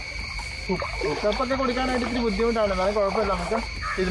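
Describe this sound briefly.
A man talking, with wavering intonation and short pauses, while a steady high-pitched drone runs unbroken underneath.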